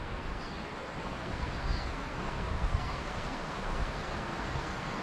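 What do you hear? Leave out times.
Steady rush of a shallow rocky moorland stream running over stones.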